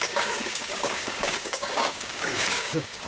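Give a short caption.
Food frying in a pan while being stirred, with a steady run of scrapes and small clicks under the sizzle.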